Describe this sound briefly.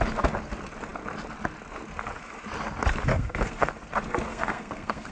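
Mountain bike riding down a rough downhill trail: the tyres run over loose, bumpy ground and the bike rattles with many irregular sharp knocks and clatters.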